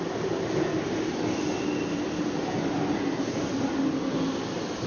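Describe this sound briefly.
Keihan 2200 series electric commuter train running over curved track and points, a steady running noise with a strong low tone that slowly sinks in pitch.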